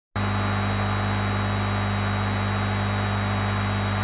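Steady electrical mains hum on the sound feed, with a thin high steady whine above it. It cuts in abruptly a moment after a brief silence and then holds level.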